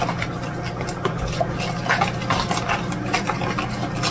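Metal spoon gently stirring a melted-butter sauce in a plastic bowl: irregular light clicks and scrapes of the spoon against the bowl, more frequent in the second half, over a steady low hum.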